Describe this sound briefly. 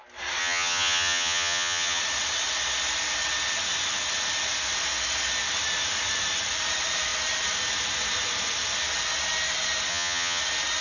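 Makita UC4051A electric chainsaw (14.5-amp motor, 16-inch bar) ripping a log along the grain, running at a steady whine.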